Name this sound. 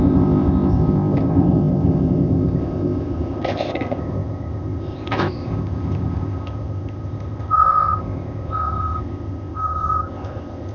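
loader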